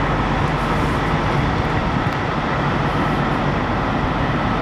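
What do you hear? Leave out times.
A vehicle engine idling steadily, with two constant high whining tones over a low rumble.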